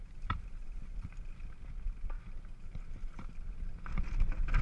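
Mountain bike riding over a rough grassy trail: tyre rumble and wind on the microphone, with scattered knocks and rattles from the bike over bumps. It gets louder about four seconds in, as the bike picks up speed downhill.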